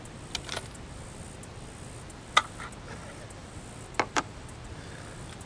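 Sharp metallic clicks and clacks from a Tikka T3x Lite bolt-action rifle being handled between shots: a handful of separate clicks, the loudest about two and a half seconds in, then two close together.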